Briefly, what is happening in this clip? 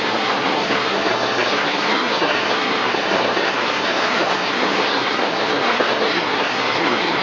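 Rapids on the Southern Bug river: fast shallow water rushing steadily over and between boulders.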